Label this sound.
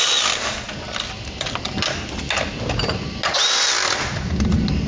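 cordless ratchet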